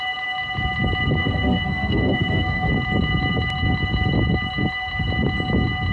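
Dutch railway level-crossing warning bell ringing steadily in a high tone as the barriers come down, signalling an approaching train. Under it, an irregular gusting low rumble that swells about half a second in.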